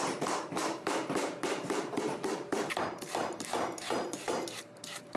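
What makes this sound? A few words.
hammer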